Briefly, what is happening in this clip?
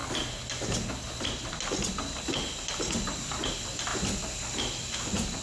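A 125-horsepower 1860s stationary steam engine running quietly.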